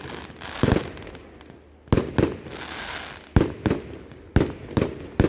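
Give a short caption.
Fireworks going off in a continuous barrage.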